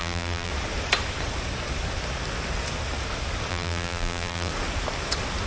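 Steady hiss of rain with a low rumble underneath, and two sharp ticks about a second apart near the start.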